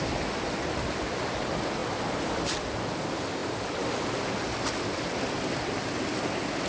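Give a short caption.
Shallow mountain stream rushing and splashing over rocks in a steady hiss of water. A few sharp clicks stand out now and then.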